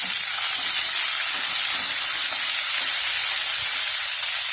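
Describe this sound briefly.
Chopped tomatoes sizzling in hot oil in a non-stick kadai, frying with dals, red chillies and curry leaves.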